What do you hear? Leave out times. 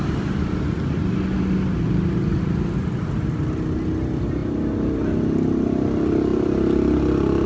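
Street traffic.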